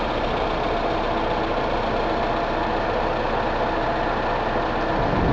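Four-wheel-drive vehicle's engine running at a steady idle. About half a second before the end it gives way to wind buffeting the microphone.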